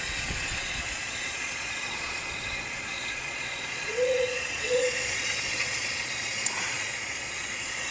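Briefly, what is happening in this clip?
Owl hooting.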